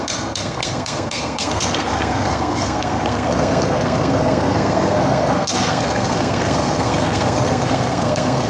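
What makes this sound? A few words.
spoon stirring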